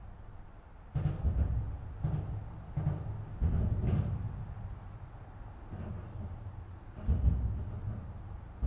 Norwich Southern Bypass, Norwich, UK - Underneath A47 Roadbridge
Recorded with a Zoom H1n with 2 Clippy EM272 mics arranged in spaced AB.
East of England, England, United Kingdom